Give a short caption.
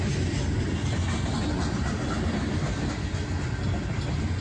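Union Pacific coal cars rolling past at a slow pace, wheels clattering steadily over the rail joints, with the crossing bells ringing.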